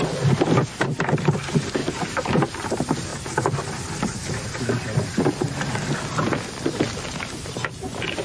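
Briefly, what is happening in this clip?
Irregular knocks, thuds and clatter of baggage and a wooden chest being lifted off a pack mule and handled, with shuffling footsteps on rough, stony ground.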